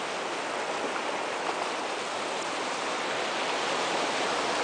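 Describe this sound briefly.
Steady rush of ocean surf washing over shallow water, mixed with the splashing of a dog running through it.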